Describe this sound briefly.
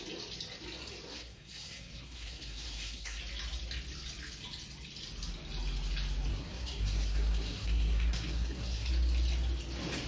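Water running from a wall tap into a plastic bucket, a steady splashing hiss.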